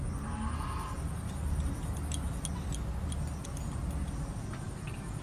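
Hands pressing and shaping wet clay, with a few faint scattered clicks over a low steady rumble.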